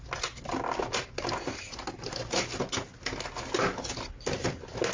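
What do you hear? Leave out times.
Cardboard advent calendar box being handled: scattered taps, scrapes and crinkles of cardboard as fingers search for and pry at a door that is firmly glued shut.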